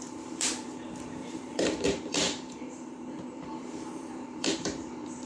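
Sharp plastic clicks of KingArt mini marker caps being pulled off and snapped back on as markers are handled: one click about half a second in, three close together around one and a half seconds in, and two more near the end, over a steady low background hum.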